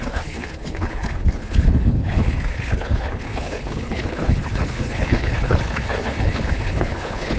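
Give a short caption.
Mountain bike being ridden over a rough trail: tyres rolling on dirt and rock, the bike rattling, and irregular knocks over bumps.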